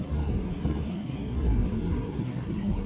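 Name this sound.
engine, water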